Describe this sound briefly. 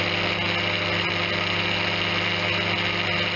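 Aerochute powered-parachute microlight's engine and propeller running steadily in cruise flight, a constant drone with rushing air.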